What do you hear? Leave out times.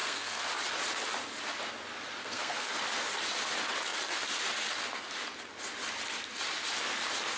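Crinkly fabric of a SOL Escape Bivvy sleeping-bag cover, with a silver foil-like lining, rustling and crackling in irregular bursts as it is handled and opened out.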